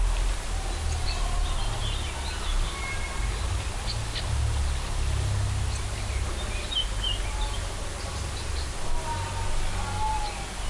ouren, bridge, our
Under a small bridge that crosses the border river Our. The sound of the mellow water flow reflecting under the bridge architecture. Low water on a hot and mild windy summer evening.
Project - Klangraum Our - topographic field recordings, sound objects and social ambiences